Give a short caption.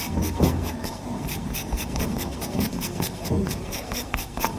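Faber-Castell Pitt pastel pencil scratching softly on Pastelmat paper in many quick, short strokes as fur is laid in.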